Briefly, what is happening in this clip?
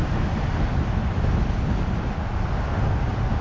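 Steady road and wind noise of a car being driven: a constant low rumble, with no distinct engine tone or separate events.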